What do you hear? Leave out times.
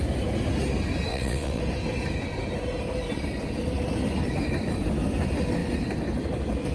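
Freight cars rolling past on the rails: a continuous steel-wheel rumble that swells and eases as cars go by, with a thin steady squeal from the wheels.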